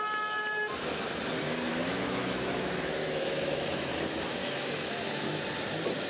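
A car horn, held, stops abruptly about half a second in. Then comes steady traffic noise of cars passing on a wet road, with tyre hiss.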